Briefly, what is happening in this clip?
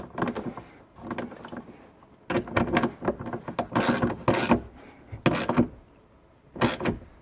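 Quarter-inch drive ratchet clicking in short runs as the heater assembly's nuts and bolts are tightened, mixed with scattered knocks and clatter of the socket and parts being handled.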